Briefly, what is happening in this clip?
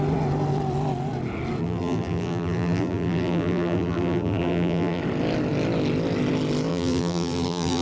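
Racing hydroplane engines running flat out, a loud steady drone across the lake.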